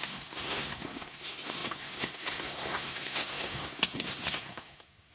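Footsteps crunching through brush and dry leaves, with twigs cracking and vegetation rustling against clothing, in an irregular walking rhythm. The crunching gives way to quiet near the end.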